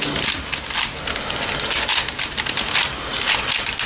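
DaYan Megaminx twisty puzzle being scrambled: quick, irregular plastic clicks and clacks as its faces are turned, several a second. The puzzle is still unlubricated.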